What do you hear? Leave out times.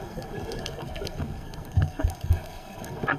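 Scuba regulator breathing heard underwater through a camera housing: rumbling bursts of exhaled bubbles alternating with the hiss of inhalation, with a few sharp knocks.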